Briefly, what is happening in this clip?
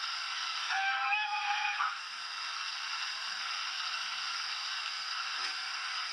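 Youchoos Zimo sound decoder in a Dapol SECR Wainwright D class OO model locomotive, playing through its tender speaker.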